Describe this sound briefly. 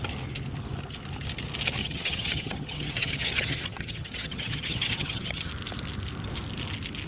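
Crackling rustle of shirt fabric rubbing against the camera's microphone.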